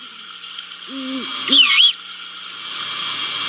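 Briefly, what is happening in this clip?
Great horned owls hooting at the nest: several bouts of rapid low hoots in quick series.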